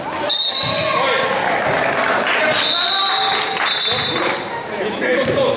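Referee's whistle blown three times: a short blast about half a second in, then two longer blasts about two and a half and three and a half seconds in, stopping play in a basketball game.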